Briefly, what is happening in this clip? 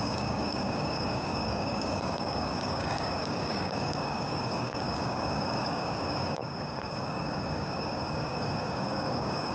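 Crickets trilling steadily at a high pitch over a low hiss, with a dozen or so sharp clicks scattered through.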